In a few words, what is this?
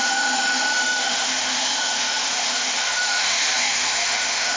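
hair dryer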